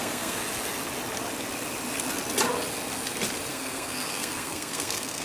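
A stream of mountain bikes rolling over a cobblestone path, tyres and frames rattling steadily on the stones, with a couple of sharp clicks from about two seconds in.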